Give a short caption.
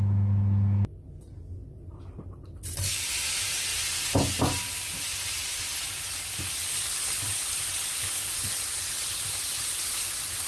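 Diced chicken sizzling as it fries in oil in a nonstick frying pan, stirred with a spatula, a steady hiss after a brief lull.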